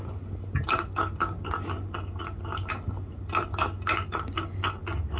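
Treats rattling inside the clear plastic ball of a spring-mounted treat-dispensing toy as a cat bats it and sets it swinging: a run of irregular sharp clicks and rattles.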